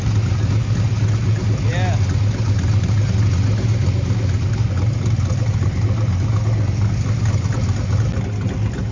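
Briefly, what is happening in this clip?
Car engines running with a steady low rumble amid crowd chatter, across several cuts between clips.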